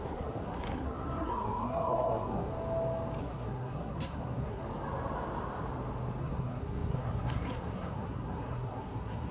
Every first Wednesday of the month the sound alarming sound of sirens goes off throughout the city of Prague as part of the public warning system. Set during WWII, the sirens serve as a general warning system, including for air raids.
This is a mono recording captured in the borough of Dejvicka, Prague.
Hlavní město Praha, Praha, Česká republika, 4 March, 12:00